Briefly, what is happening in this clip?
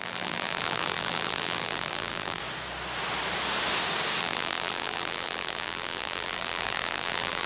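Surf on a rocky shore and wind on the microphone make a loud, steady rush that swells and eases.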